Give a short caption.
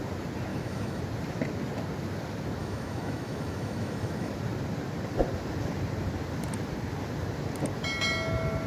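Fast, turbulent mountain river rushing steadily over rocks.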